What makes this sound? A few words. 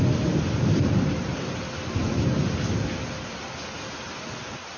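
thunderstorm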